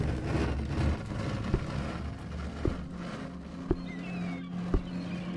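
Low rumbling drone from a film soundtrack with a steady low hum underneath. The rumble fades out after about a second, and four soft knocks follow about a second apart.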